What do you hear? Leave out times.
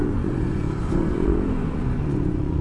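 Yamaha NMAX 2020 scooter's single-cylinder engine running while under way, its pitch rising and falling with the throttle.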